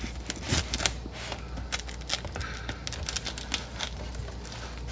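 Packing tape and plastic wrap on a parcel crinkling and tearing as a knife blade is worked under the tape: a run of small scratchy clicks, with a sharp click right at the start.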